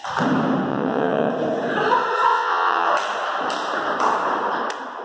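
Several voices shouting together in an echoing, hard-walled hall. Several sharp knocks and thuds come through, mostly in the second half.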